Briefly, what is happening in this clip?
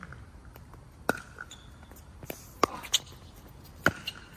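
Pickleball paddles hitting the plastic ball back and forth in a doubles rally.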